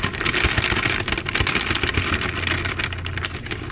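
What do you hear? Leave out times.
A plastic bag of dry baking mix crinkling as it is shaken empty into a stainless steel bowl: a dense crackling rustle.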